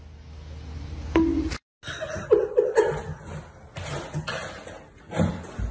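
A person laughing in short, broken bursts, with a few sudden knocks or bumps near the end. Earlier, about a second in, there is a single sharp sound over a low hum.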